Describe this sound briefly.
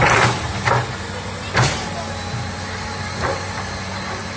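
Komatsu hydraulic crawler excavator's diesel engine running steadily, with repeated sharp clanks and knocks as the machine swings and works.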